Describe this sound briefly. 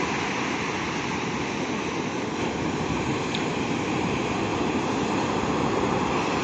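Sea surf breaking on a sandy beach: a steady rush of waves and foam washing up the sand, swelling a little now and then as bigger breakers come in.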